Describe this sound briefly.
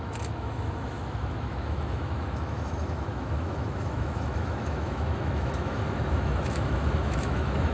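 ST48 diesel shunting locomotive running as it hauls a train of hopper wagons past, growing steadily louder, with the wagons' wheels rolling on the rails behind it.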